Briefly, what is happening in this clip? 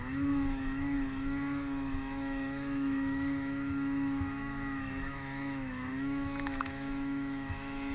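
Snowmobile engine running hard at high revs, with a few brief dips in pitch.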